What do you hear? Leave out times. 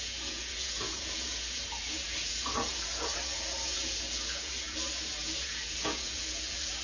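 A few light knocks and clicks of kitchen utensils being handled, over a steady low hum and hiss.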